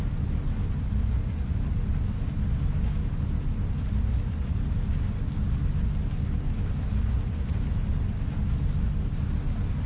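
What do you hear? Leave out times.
Sci-fi room ambience: a steady, deep rumble with a faint hiss above it, unchanging throughout.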